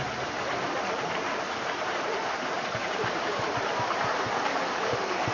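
Steady rush of running water in a zoo polar bear's pool.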